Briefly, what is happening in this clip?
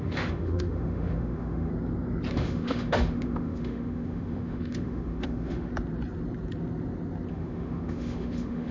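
A steady low hum fills the room, with scattered light clicks and knocks from footsteps and handling.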